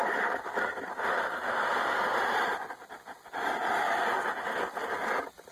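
A phone taped to a pole scraping and rubbing against the soil and roots of a sinkhole's walls, in rough stretches of noise that break off about halfway and again near the end.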